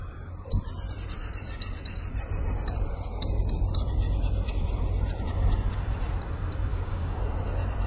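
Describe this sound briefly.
Metal presser foot being rubbed smooth by hand in a vise: repeated rasping strokes of abrasive on metal, deburring the handmade foot in its last stage of smoothing.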